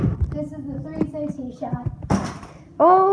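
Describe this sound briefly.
Boys' voices with a few sharp knocks scattered through.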